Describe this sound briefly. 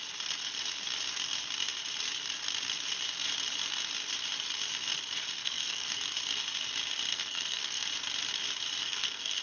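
Wire shopping cart rolling over rough asphalt.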